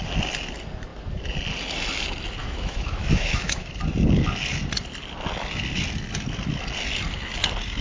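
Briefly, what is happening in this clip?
A zip-line trolley's pulleys run along a steel cable with a whirring that swells and fades. Wind rumbles on the microphone, with scattered metallic clicks and scrapes from the rigging.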